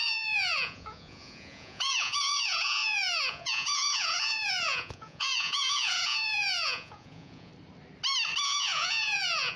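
A white rooster crowing several times in a row, each crow ending on a falling note.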